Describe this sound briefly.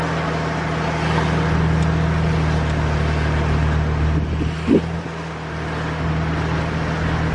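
Car interior noise while driving.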